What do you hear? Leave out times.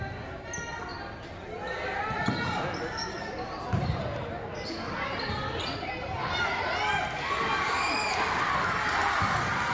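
A basketball bouncing several times on a hardwood gym floor, with players' and spectators' voices and shouts echoing in the gym.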